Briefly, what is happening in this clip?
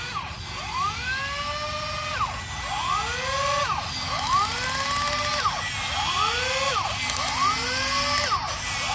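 Small electric drive motors of RC model tractors whining.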